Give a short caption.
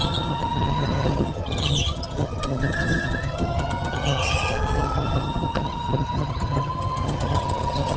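Go-kart motor whining as the kart drives laps, its pitch climbing and falling over and over with acceleration and braking.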